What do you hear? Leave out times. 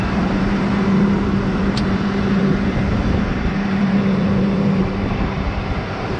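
Case IH Magnum 400 tractor's 8.7-litre FPT six-cylinder turbo diesel running steadily while working in the field, with a constant engine note.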